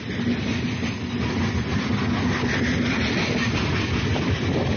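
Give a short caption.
A freight train's open wagons rolling past close by: a steady rumble of steel wheels on the rails with irregular clicks as the wheels cross track joints.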